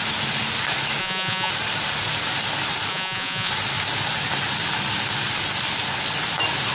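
Chopped onion and green capsicum sizzling steadily in hot oil in a non-stick pan, with a few faint clicks.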